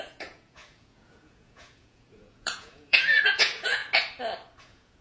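African grey parrot vocalizing: a few short clicks at the start, then a run of short rasping, cough-like sounds from about three seconds in.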